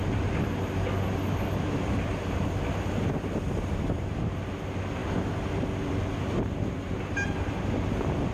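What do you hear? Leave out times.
Sugarcane-unloading crane and cane feeder table running: a loud, steady machinery drone with a constant low hum.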